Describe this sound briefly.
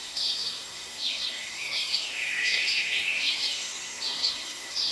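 Many birds calling together: a dense run of short, high chirps with several warbling phrases in between.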